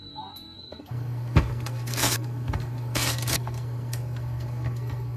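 Induction cooktop switching on about half a second in and running with a steady low hum as the frying pans preheat. A sharp click follows, then two short rustling noises as rye bread slices are handled and laid in a square frying pan.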